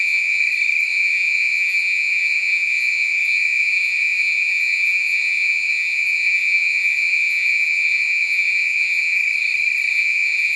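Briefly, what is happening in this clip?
Crickets chirring in a continuous chorus, a steady high-pitched trill that holds unchanged throughout.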